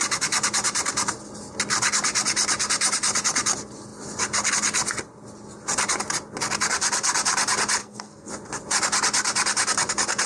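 100-grit sandpaper rubbed by hand around the edge of a wooden motor-mount centering ring, in quick back-and-forth strokes, several a second. The strokes come in runs broken by short pauses and stop near the end. The ring is being sanded down because it is still too snug in the body tube.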